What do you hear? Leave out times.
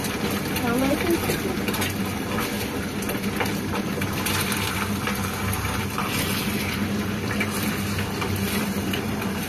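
Food frying in hot oil in a pan on a small gas burner.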